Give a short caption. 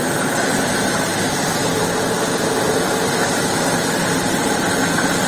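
Motorised carpet-scrubbing machine running steadily as it is worked over a wet, soapy rug, with water spraying from a hose onto the carpet.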